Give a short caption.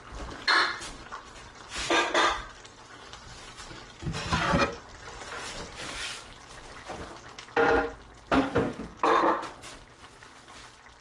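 Intermittent clatter of kitchen dishes, pots and utensils being handled and set down, in scattered knocks and short bursts with quiet gaps between.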